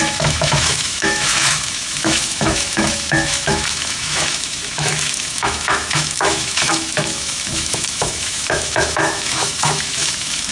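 Fried rice sizzling in an enamelled cast-iron skillet while a wooden spatula stirs it, with frequent irregular scrapes and knocks of the spatula against the pan over a steady hiss.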